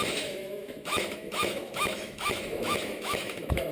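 Quick footsteps on a hard floor, about two a second.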